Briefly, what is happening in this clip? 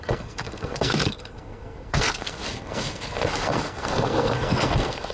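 Rummaging through a full trash can: a series of knocks and clunks as items are shifted and pulled aside.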